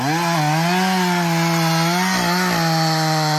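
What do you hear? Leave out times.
Chainsaw cutting into the base of a maple trunk, the engine pitch rising and sagging as the chain bites and clears.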